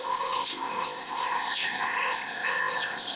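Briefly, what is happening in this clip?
Morning birdsong, fairly quiet.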